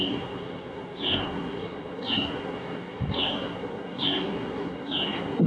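A bird chirping faintly, a short, slightly falling high note repeated about once a second. A dull thump about five and a half seconds in.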